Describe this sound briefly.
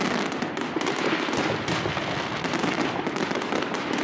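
Aerial mascletà: a dense, continuous barrage of firecracker bangs bursting in the sky, the sharp reports running into one another without a break.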